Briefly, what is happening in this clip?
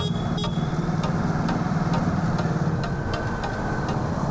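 A vehicle running through city traffic: a steady low hum of engine and road noise.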